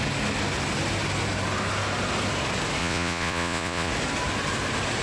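Steady, even rushing noise with a low hum underneath.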